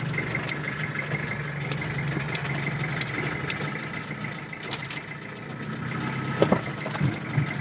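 Pickup truck engine running steadily, heard from inside the cab, with a few faint clicks and rattles.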